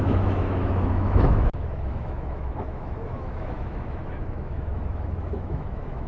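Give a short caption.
Outboard motors running at low speed on open water, a steady low hum with several brief splashing whooshes of water and wind.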